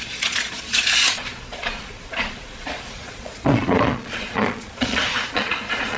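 A paper tea sachet torn open with a short rustle, then, about three and a half seconds in, a few loud knocks and bumps as a desk chair is moved and handled.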